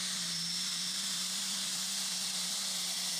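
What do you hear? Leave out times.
The turbocharged diesel engine of an International pulling tractor runs flat out, dragging the weight-transfer sled.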